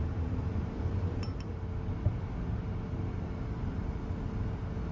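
Chopsticks clinking against ceramic bowls as a chicken wing is lifted out: two light clicks about a second in and a sharper knock shortly after, over a steady low hum.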